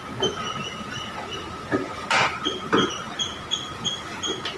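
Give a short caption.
Irregular clicks and knocks of hands and a screwdriver working wires and breakers in an open consumer unit.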